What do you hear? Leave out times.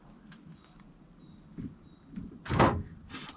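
Knocks, bumps and rustling from hands working inside the lower compartment of a fridge.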